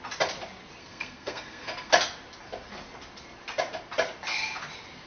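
Scattered light clicks and plastic knocks at irregular spacing, from a toddler handling the plastic arm and pressing the buttons on an infant swing's control panel.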